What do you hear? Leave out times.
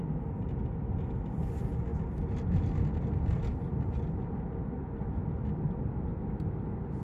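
Kia car driving at a steady pace, heard from inside the cabin: a continuous engine hum mixed with tyre and road rumble, holding steady with no sharp changes.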